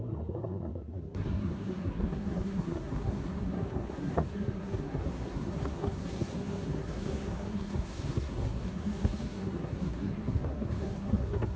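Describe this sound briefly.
Bass boat's outboard motor running at speed with a steady engine note, under wind rushing over the microphone and water hissing off the hull.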